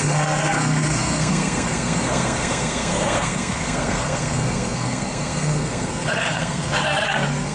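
Blue-and-gold macaw giving short, hoarse calls about four times, the last two near the end loudest, over a steady hum.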